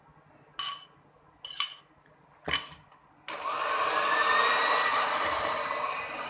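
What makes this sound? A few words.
hand mixer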